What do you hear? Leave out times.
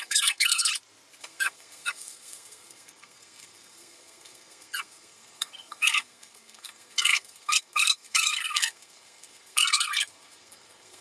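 Close-miked chewing of crunchy chatpate (puffed-rice snack mix) with noodles: loud crisp crunching bursts with pauses between, a few at a time.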